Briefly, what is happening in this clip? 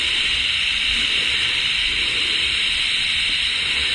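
Electric welding arc burning steadily on the ATV's swing arm, an even, continuous hiss with no breaks.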